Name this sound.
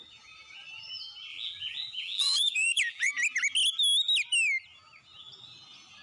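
magpie-robin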